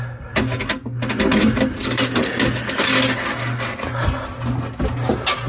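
Keys jangling and a run of sharp metallic clicks and knocks as keys are handled and the steel cabinet of a fire alarm control panel is unlocked and its door opened. A low hum pulses about twice a second underneath.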